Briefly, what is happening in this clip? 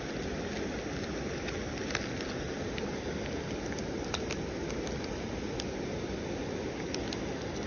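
Steady rush of a shallow, rocky creek's running water.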